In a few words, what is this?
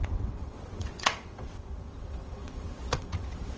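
keyboard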